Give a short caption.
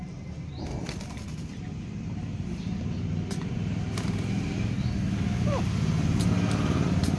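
Alexandrine parakeets shifting about in a wire cage.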